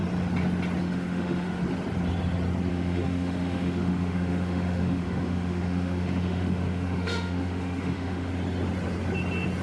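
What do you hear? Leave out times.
An excavator's diesel engine running with a steady low hum over the rush of churning floodwater.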